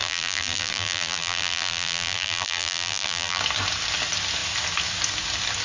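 Chopped ginger and garlic sizzling in hot oil, a steady hiss with frequent crackles and a few sharp pops.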